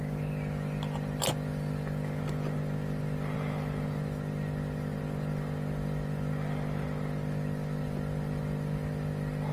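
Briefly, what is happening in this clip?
A steady machine hum at an unchanging pitch.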